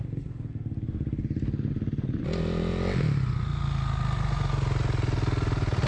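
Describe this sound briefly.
Kawasaki KX450 single-cylinder four-stroke dirt bike engine running under throttle while riding, with wind noise on the helmet microphone.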